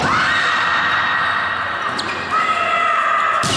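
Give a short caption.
Volleyball rally in an echoing gym: players' high-pitched shouts and calls.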